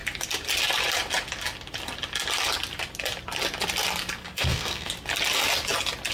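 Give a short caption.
Clear plastic wrapping around a bottle crinkling and rustling in irregular handfuls as it is worked open and pulled off.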